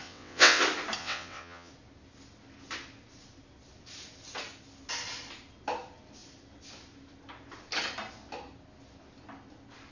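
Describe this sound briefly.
Irregular clicks, knocks and rattles of hands working on the casing and panels of a Phoenix Medical resuscitator.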